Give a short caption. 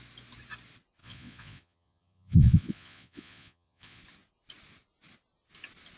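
Stylus writing on a pen tablet: faint scratchy strokes and small ticks, with two dull thumps.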